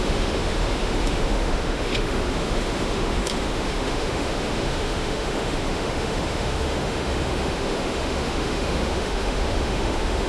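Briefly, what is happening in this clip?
Shallow creek water running steadily over rocks, a constant rushing hiss with a low rumble underneath.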